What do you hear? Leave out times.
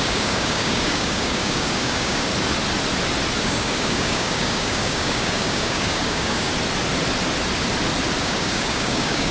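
Rushing water: a steady, even noise that stays the same throughout, with no distinct splashes or breaks.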